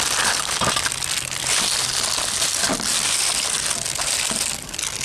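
Irregular crinkling and crackling as a hand in a disposable plastic glove picks up crispy breaded fried chicken legs, dips them in sauce and stacks them on the plate.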